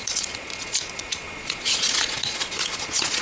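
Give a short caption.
A stack of glossy Upper Deck MVP hockey cards being flipped through by hand, the cards sliding and snapping against each other in quick, irregular clicks.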